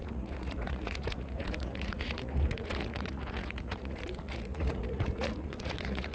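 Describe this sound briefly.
Clear plastic wrapper crinkling and crackling close to the microphone as hands open it to take out a face mask: many quick, irregular crackles.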